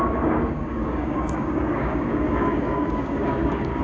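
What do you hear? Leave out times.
Twin-engine jet airliner flying overhead: a steady jet engine rumble with a thin whine that slowly falls in pitch as the plane passes.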